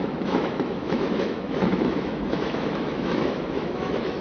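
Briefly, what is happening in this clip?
Fireworks going off continuously: a dense, unbroken run of many pops and bangs with none standing out.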